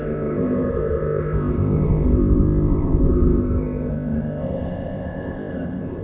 Organ concert Marienkirche - 6/7 Organ concert Marienkirche
06 Felix Bartholdy Mendelssohn_ Andante Tranquillo A-Dur & Andante D-Dur